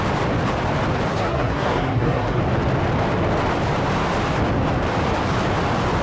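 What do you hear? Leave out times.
Storm surf sloshing and breaking against and over a jetty, with storm wind buffeting the microphone: a steady, dense rush with a deep rumble underneath and no let-up.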